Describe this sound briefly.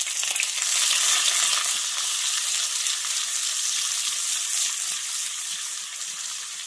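Sliced zucchini, carrots and whole mushrooms frying in a pan of hot fat.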